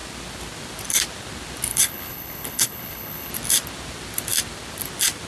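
Tweezers plucking hairs from a blonde wig's part: faint, sharp little clicks, about one every two-thirds of a second.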